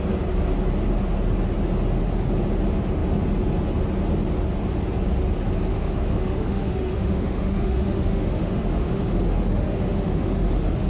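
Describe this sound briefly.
Cabin noise inside a Gillig 35-foot hybrid trolley-replica bus: a steady rumble of the running drivetrain with a steady hum.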